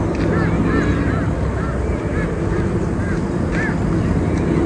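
Birds calling outdoors: a run of short, arched calls, several a second, over a steady low background rumble.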